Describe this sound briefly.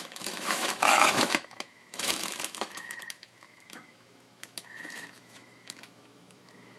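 Plastic food packaging crinkling as packages are handled and moved about in a cabinet, in repeated bursts with quiet gaps between them.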